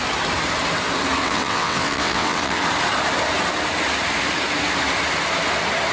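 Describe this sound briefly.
Lionel New Haven electric toy locomotive, single motor, running on three-rail O-gauge track.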